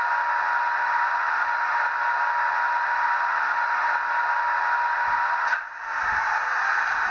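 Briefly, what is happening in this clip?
Model electric locomotive sound: a loud, steady whine over a hiss.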